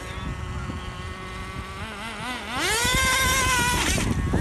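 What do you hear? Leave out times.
Nitro RC truck's small two-stroke glow engine running hard as it is driven, a high buzzing note that keeps rising and falling with the throttle.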